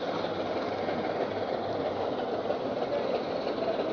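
LNER A3 Pacific steam locomotive Flying Scotsman and its train of coaches passing close by, working hard: a steady, dense rumble with no separate exhaust beats standing out.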